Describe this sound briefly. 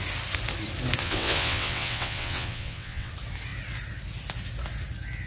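Leaves and twigs rustling and clicking under handling over a steady low rumble.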